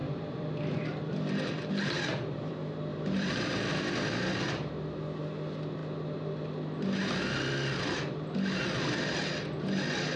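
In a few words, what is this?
sewing machine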